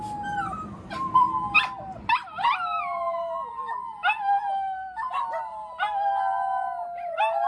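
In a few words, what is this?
dog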